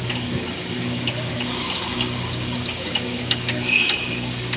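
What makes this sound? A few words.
hand tools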